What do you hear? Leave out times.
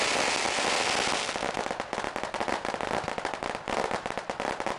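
Firework display.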